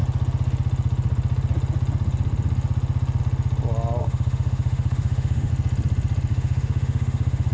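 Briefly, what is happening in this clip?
A steady low engine drone with a fast, even pulse.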